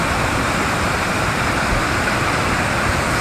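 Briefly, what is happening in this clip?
Fast water rushing and churning over rocks in a stony river channel below a dam gate, a steady hiss of white water.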